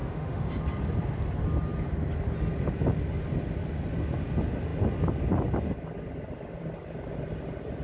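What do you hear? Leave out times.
Steady low hum of a docked cruise ship's machinery, heard from its open top deck, with wind buffeting the microphone.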